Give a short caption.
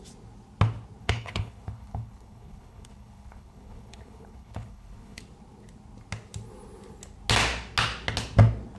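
Scattered clicks, taps and scrapes of a hard plastic remote-control case being handled and pried at its seam with a knife blade.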